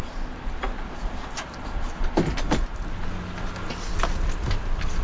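Wind buffeting the microphone in uneven gusts, a heavy low rumble, with a few faint knocks.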